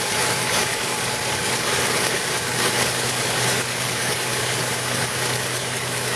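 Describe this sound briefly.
Stripe Hog line-removal truck at work: its ultra-high-pressure water-blasting head stripping road paint, a loud, steady hiss over the drone of the truck's engine, pump and vacuum recovery.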